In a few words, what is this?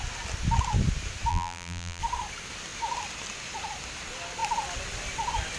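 water splashing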